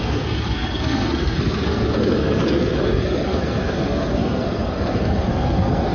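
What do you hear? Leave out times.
Engine of a mechanised fishing boat running steadily, a low hum with a noisy wash over it.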